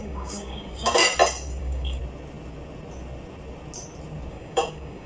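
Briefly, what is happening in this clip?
Spoon and ceramic plates clinking together as food is dished out at the table.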